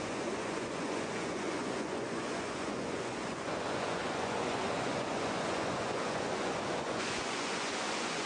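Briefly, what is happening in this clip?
Water spilling over the gates of a river dam and crashing into churning white water below: a loud, steady rush whose tone shifts slightly a few times.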